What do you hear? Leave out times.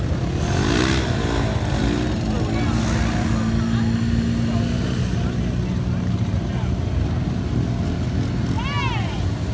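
Several ATV engines running as four-wheelers drive through a mud pit: a steady low engine drone throughout.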